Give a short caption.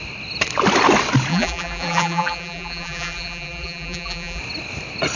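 A hooked carp splashing in the shallows at the water's edge and being hauled up onto the grass bank, with scattered knocks, slaps and rustles. A steady high thin trill runs underneath.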